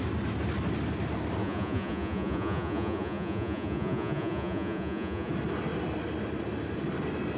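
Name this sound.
freight train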